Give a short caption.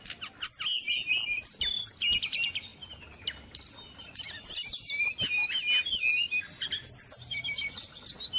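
Caged sikatan rimba dada coklat (jungle flycatcher) singing a loud, rapid, varied string of high chirps and trills.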